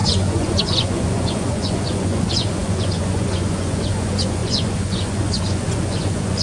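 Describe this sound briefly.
Eurasian tree sparrows chirping.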